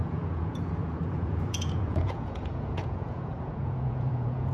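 A few light clicks and taps from a plastic sauce bottle and a drink carton being handled on a tabletop, over a steady low hum.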